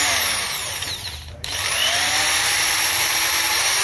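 Zhipuzi corded electric drill free-running with no load: its motor whine rises and falls, then cuts off abruptly about one and a half seconds in. It starts again and climbs to a steady, higher-pitched run. The drill is being tried at its speed settings and has only two.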